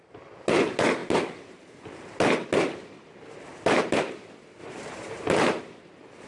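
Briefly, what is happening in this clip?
A 25-shot consumer fireworks cake firing its shells.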